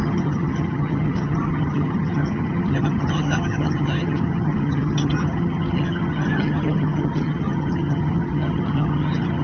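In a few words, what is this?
airliner cabin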